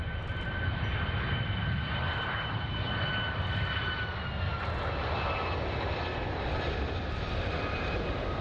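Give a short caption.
Jet engines of a Boeing 757 airliner on landing approach, Rolls-Royce RB211 turbofans, running as the plane passes.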